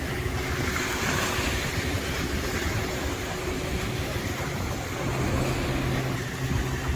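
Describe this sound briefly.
Steady low motor hum over a wash of wind and water noise.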